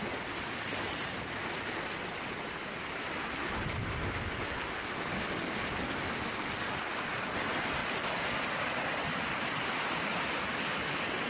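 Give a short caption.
Flooded creek running high, with fast muddy water rushing and churning in a steady, unbroken noise.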